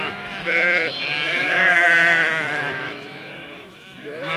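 A flock of sheep with lambs bleating: several overlapping, wavering bleats, the loudest and longest about two seconds in, with another starting near the end.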